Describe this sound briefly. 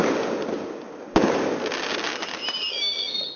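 Fireworks display.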